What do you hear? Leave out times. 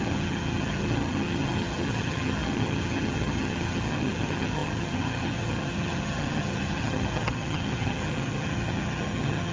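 Airboat's engine and air propeller running loud and steady at cruising speed, a deep droning hum with a rough buzz above it.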